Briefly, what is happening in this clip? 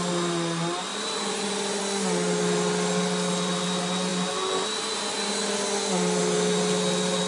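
Bissell Compact upright vacuum cleaner running over thick shag carpet.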